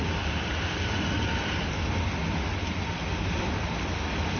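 Steady rumble and hiss of an electric commuter train creeping through an automatic train-washing plant as it is washed.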